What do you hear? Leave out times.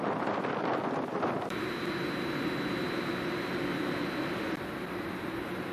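Outdoor ambience with wind rumbling on the camcorder's microphone, uneven and gusty.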